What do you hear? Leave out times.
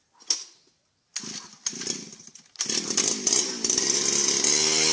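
Small two-stroke engine on a mini bicycle being started: a few clicks and short sputters.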